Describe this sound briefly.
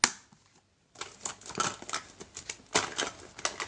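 Clear plastic cosmetics pouch and small makeup items being handled: the plastic crinkles, with scattered clicks and taps.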